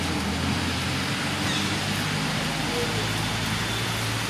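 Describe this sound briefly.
Steady outdoor background hiss with a low motor hum underneath, and two faint, short high chirps.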